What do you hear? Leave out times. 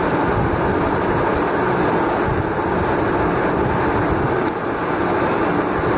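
Steady rumbling background noise with no distinct source, holding level throughout.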